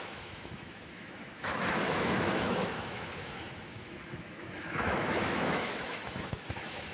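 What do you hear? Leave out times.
Small sea waves breaking and washing up a dark sand-and-gravel beach.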